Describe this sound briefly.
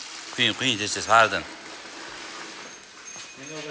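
Dairy cows mooing several times.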